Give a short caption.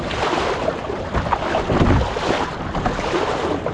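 Water sloshing and splashing around a paddled kayak in choppy waves, with irregular sharp splashes from paddle strokes and wind on the microphone.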